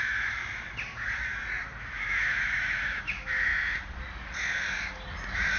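Crow cawing over and over, in a steady series of short calls about one a second.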